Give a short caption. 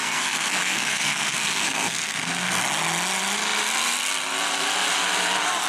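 Several demolition derby cars' engines revving at once, their pitch rising and falling as the drivers accelerate and back off.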